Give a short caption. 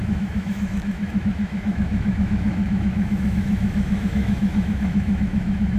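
Railway diesel engine idling with a steady, fast, even throb.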